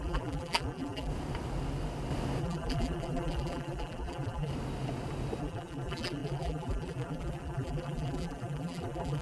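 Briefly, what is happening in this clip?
In-cab sound of a 2005 Chevy Colorado's 3.5-litre DOHC inline five-cylinder engine pulling steadily, with tyre noise on a gravel road and scattered sharp ticks.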